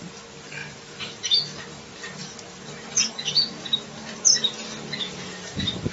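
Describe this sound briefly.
Small aviary finches chirping.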